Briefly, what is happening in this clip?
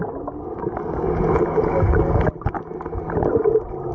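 Muffled underwater sound from a camera held below the surface: water swishing and thumping against it over a steady droning hum.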